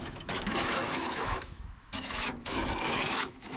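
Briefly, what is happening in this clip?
Square-point shovel scraping wet concrete mix out of a wheelbarrow and dropping it into a post hole, in several long scrapes with short pauses between them.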